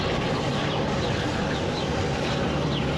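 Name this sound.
boat engine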